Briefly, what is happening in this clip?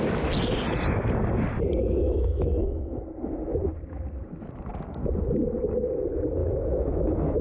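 Whitewater rushing and splashing over a surfboard-mounted camera as a wave is caught and ridden.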